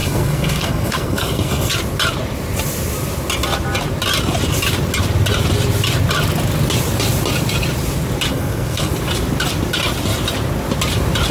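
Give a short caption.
Metal spatula scraping and clanking against a steel wok as noodles and greens are stir-fried, with irregular rapid strokes over the sizzle of the frying food. A steady low rumble runs underneath.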